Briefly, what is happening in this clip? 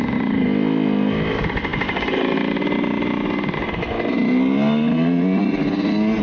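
Suzuki RM125 two-stroke motocross bike ridden on the road, its engine revs climbing and dropping several times as it accelerates.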